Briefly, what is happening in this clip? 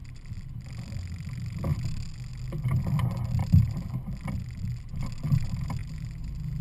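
Evinrude 50 hp E-TEC two-stroke outboard motor running at low speed as the boat is manoeuvred slowly onto its trailer.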